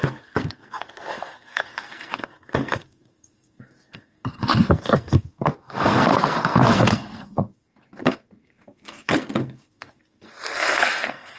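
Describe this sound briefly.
A cardboard model-locomotive box and its clear plastic packaging being opened and handled: scattered knocks and clicks.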